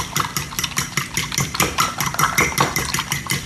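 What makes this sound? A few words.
fork whisking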